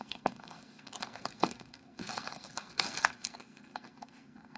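Trading card pack wrapper crinkling as the cards are pulled out and handled, in short irregular rustles, loudest about three seconds in.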